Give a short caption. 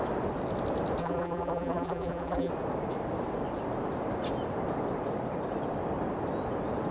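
Outdoor ambience: small songbirds giving short, rapid trills and chirps over a steady rushing background noise.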